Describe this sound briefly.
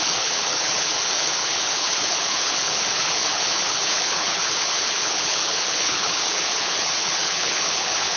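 Steady rushing of water from a rocky rainforest stream and waterfall.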